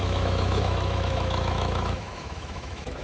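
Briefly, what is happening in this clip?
Tractor diesel engines running under heavy load.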